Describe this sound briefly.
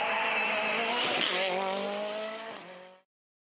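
Ford Fiesta R5 rally car's turbocharged four-cylinder engine revving hard through corners, the pitch climbing and dropping again and again with gear changes.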